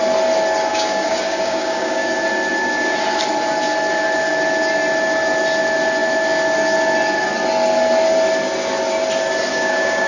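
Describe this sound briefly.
Optimum Opti B23 Pro bench drill press running with no load: a steady motor hum and whine of several held tones over an even mechanical noise, with a few faint ticks.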